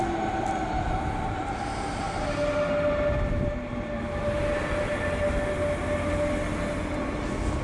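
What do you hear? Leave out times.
Hamburg S-Bahn electric train pulling into the platform, its motors whining and one tone falling in pitch as it slows, over a low rumble. In the latter part, steady humming tones as it stands.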